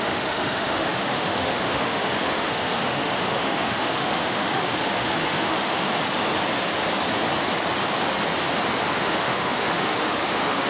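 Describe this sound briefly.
Waterfall rushing: a loud, even rush of falling water that holds steady throughout.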